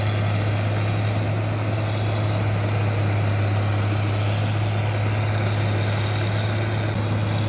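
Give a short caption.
Camera drone's propellers whirring steadily.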